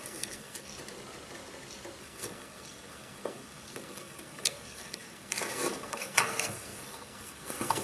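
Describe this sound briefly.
Handling noise from a small wire-mesh live-catch mouse trap being set by hand.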